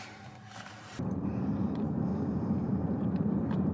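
Inside a moving car: the steady low rumble of engine and road noise, starting abruptly about a second in after a quieter stretch.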